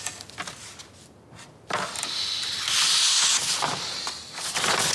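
A large sheet of paper rustling and crackling as it is handled and lifted. A few faint clicks come first, then the crackling starts about two seconds in and is loudest around the middle.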